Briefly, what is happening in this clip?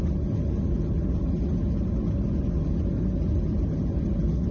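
Steady rumble of a jet airliner's engines and airframe heard from inside the cabin as the plane taxis.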